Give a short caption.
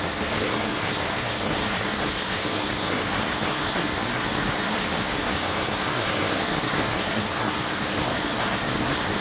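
Cascading stream waterfall running high with storm floodwater: a loud, steady rush of water.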